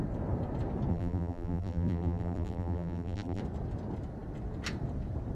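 Rumble of a Kawasaki T-4 jet trainer's twin turbofan engines as it climbs away after takeoff, mixed with heavy wind buffeting on the microphone. A sharp click comes about four and a half seconds in.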